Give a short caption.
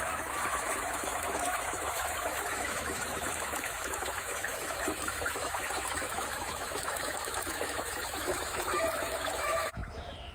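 A shallow woodland creek trickling over a small riffle.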